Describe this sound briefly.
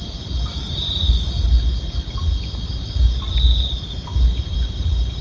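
Night-time chorus of crickets: a steady high-pitched trilling.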